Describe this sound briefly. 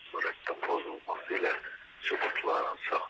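Speech only: a man talking steadily in Azerbaijani, heard through a narrow, telephone-quality recording.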